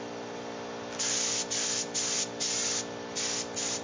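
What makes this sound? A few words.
spray gun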